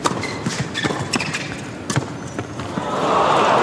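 Tennis ball bouncing on the court and struck by rackets in a short serve and rally: a handful of sharp knocks. In the last second the crowd's applause and cheering build.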